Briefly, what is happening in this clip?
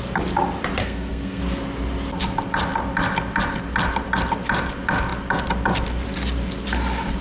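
Kitchen knife chopping green vegetables on a wooden cutting board.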